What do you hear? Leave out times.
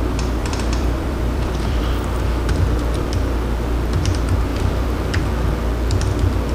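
Computer keyboard typing in short, irregular runs of keystrokes, over a low steady hum.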